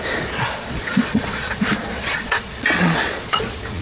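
Metal serving spoon scooping cooked rice out of a clay pot and onto steel plates, with a few sharp clinks of metal on metal, the loudest about two and a half seconds in.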